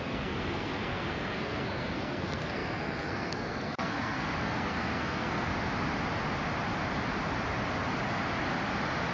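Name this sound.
ocean waves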